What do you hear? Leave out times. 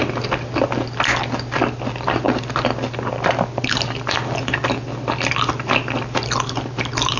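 Close-miked chewing of crispy glazed Korean fried chicken bites (dakgangjeong), with many irregular crunches.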